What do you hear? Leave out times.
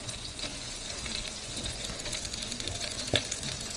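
Butter simmering into ghee in a heavy pot, nearly clear with its milk solids settled on the bottom, crackling faintly.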